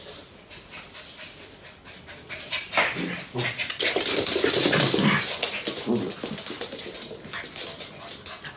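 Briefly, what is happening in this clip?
Two West Highland White Terriers play-fighting, with short dog vocal sounds and scuffling.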